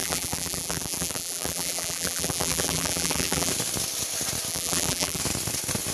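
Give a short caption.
Upright bagless vacuum cleaner running as it is pushed back and forth over carpet, with a constant crackle and rattle of small glittery debris being sucked up into its clear bin.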